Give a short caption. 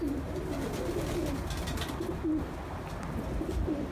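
Several domestic pigeons cooing continuously in overlapping low, burbling coos.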